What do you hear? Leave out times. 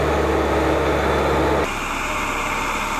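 Case 1107 EX vibratory road roller's diesel engine running steadily, heard loud and deep from the driver's seat.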